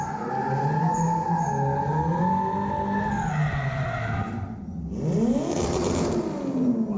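Drift cars sliding around a track: engines revving up and down with sustained tyre squeal. About five seconds in, an engine climbs sharply in pitch under hard acceleration amid a hiss of spinning tyres.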